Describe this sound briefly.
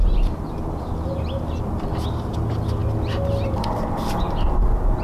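Masking tape being pulled off the roll, torn and pressed down.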